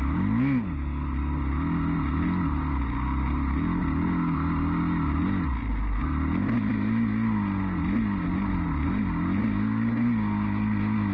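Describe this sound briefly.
Off-road dirt bike engine under hard riding, its pitch rising and falling again and again as the throttle is opened and rolled off through the trail's turns.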